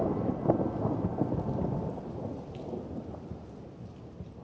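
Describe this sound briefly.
Rumbling thunder with rain, fading out gradually.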